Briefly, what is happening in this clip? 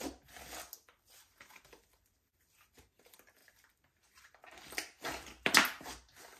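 Slime being squished and pressed by hand, giving irregular sticky squelches, pops and crackles.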